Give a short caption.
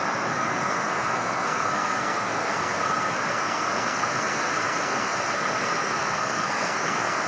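Waterfall and rapids rushing steadily over rocks: a constant loud roar of falling, splashing water.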